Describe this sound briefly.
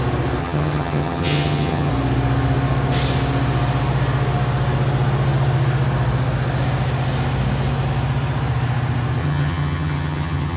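Metra F40PH diesel-electric locomotive's engine running steadily and getting louder as it throttles up to pull the train out.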